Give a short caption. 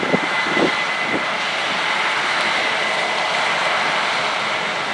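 Corn-harvesting farm machinery running steadily: a constant rushing noise with a thin high whine, broken by scattered knocks and thumps.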